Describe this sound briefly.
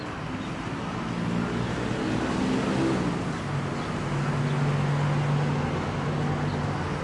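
A road vehicle driving past.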